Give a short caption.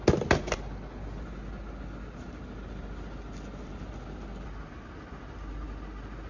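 Steady low background rumble.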